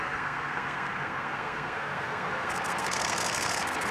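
Steady, even outdoor roar of distant engine noise with a faint low hum underneath; a high fluttering hiss joins near the end.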